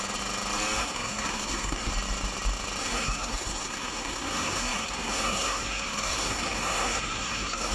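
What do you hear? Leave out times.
Junior Max 125cc two-stroke kart engine at racing speed, heard from onboard. Its buzzing note climbs and falls again and again as the kart accelerates out of and slows into corners.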